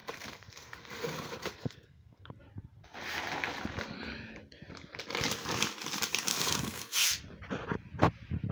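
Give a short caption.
Plastic packaging crinkling and rustling as wrapped packs of toilet paper and household products are handled and pushed into a cupboard, with a few sharp knocks.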